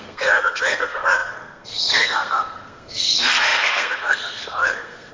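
Soft, unintelligible speech-like chatter in three short spells, breathy and hissy, followed by a brief high whistle-like tone near the end.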